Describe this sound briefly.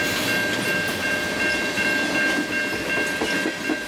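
Freight train of tank cars rolling past, steel wheels rumbling and clicking over the rails, with a steady high-pitched ringing tone running over the rumble.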